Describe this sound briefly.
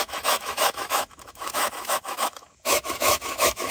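Carrot grated on a metal box grater resting on a wooden board.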